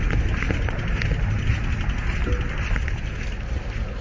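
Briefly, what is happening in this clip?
Outdoor ambience picked up by a walking handheld camera.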